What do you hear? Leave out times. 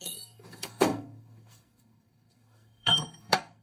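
Steel hand tools clinking on a cluttered steel-topped workbench.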